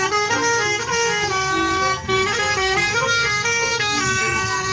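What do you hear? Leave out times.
Bus "telolet" horn: a bus's set of multi-note air horns playing a fast tune of stepping notes, often two or three sounding together, without a break.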